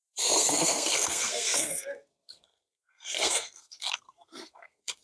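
Noodles slurped loudly for about a second and a half, followed by close-up chewing and mouth smacking with a few sharp clicks.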